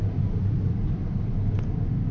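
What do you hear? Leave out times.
Elevator car rising in its shaft: a steady low rumble from the ride, with a few faint clicks.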